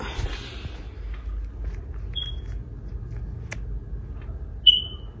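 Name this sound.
beep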